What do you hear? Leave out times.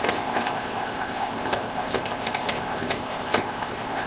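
Hand-cranked ball winder whirring steadily as it winds yarn drawn off a spinning yarn swift, with scattered light clicks.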